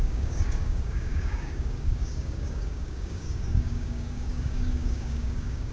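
Outdoor ambience: wind rumbling on the microphone, with faint bird calls scattered through. A faint steady hum comes in about three and a half seconds in and fades out shortly before the end.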